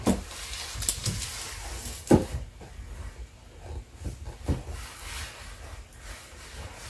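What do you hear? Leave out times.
Household iron slid and pressed over parchment paper inside a wooden drawer, ironing glued wrapping paper down: faint rubbing and rustling with a few light knocks of the iron against the wood.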